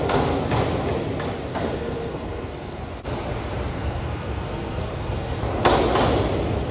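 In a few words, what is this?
diving board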